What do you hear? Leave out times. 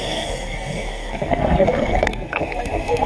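A scuba diver's own breathing through a regulator, heard underwater from a mask-mounted camera housing.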